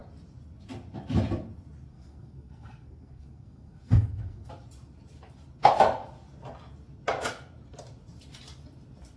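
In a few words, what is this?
dog bowl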